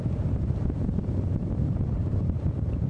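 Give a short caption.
Wind buffeting an outdoor microphone: a steady low rumble.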